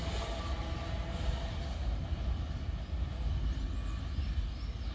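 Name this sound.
freight train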